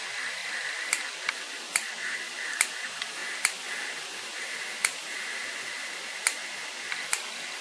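Small curved nail scissors snipping spun deer hair as a muddler head is trimmed to shape: a sharp snip about every second, irregularly spaced.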